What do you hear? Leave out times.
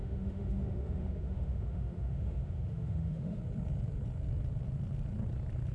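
Steady low rumble of wind buffeting the microphone while cycling, mixed with the sound of passing motorcycles and other road traffic.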